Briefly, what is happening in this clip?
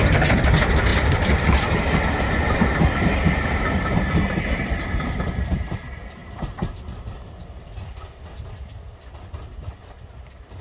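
Pannier tank steam locomotive and its coaches passing close by, the exhaust beats and the clatter of wheels over rail joints growing louder as the train approaches.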